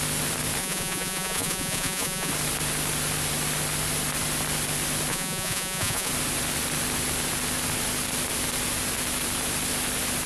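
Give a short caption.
Steady hiss with a low hum and scattered faint clicks: the background noise of an old film soundtrack, with nothing else heard.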